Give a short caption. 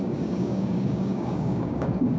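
Steady indoor background noise of a busy hall: a low continuous rumble under scattered distant voices.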